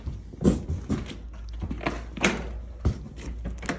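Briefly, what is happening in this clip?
A large cardboard bicycle box being dragged and manoeuvred out from between other boxes: a run of irregular cardboard scrapes and knocks.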